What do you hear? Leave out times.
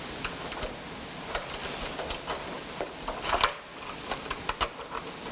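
Light metal clicks and rattles of a T-slot hold-down clamp being slid along an aluminium extruded track and set against a plywood sheet.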